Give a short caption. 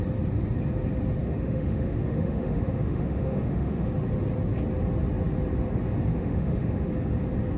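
Steady rumble of an airliner in flight, heard from inside the cabin: engine and airflow noise.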